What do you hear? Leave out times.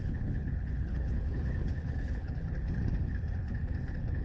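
Fishing boat's engine running steadily, a constant low rumble with a thin steady whine above it.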